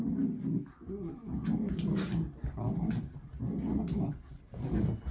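Schnauzers growling in play while tugging on a rope toy: rough growls in repeated bursts of under a second each.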